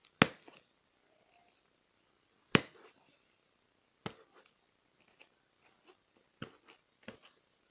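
Sharp clicks and taps as a hand tool picks and cuts at strong packing tape on a cardboard shipping box. Two loud clicks come about half a second and two and a half seconds in, a third about four seconds in, then fainter ticks.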